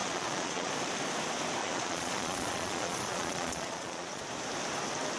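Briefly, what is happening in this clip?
Heavy rain falling steadily, heard from under a canvas tent canopy.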